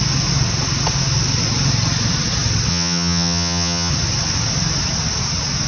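Steady high-pitched insect chorus, a continuous shrill drone with no breaks, over a low steady rumble.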